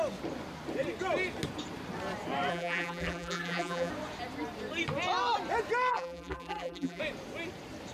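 Shouts and calls from players and the sideline across an outdoor soccer field, loudest about five to six seconds in, with two sharp knocks about one and a half seconds in and about five seconds in.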